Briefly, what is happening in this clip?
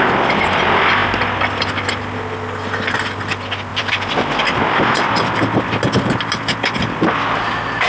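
An even rushing noise.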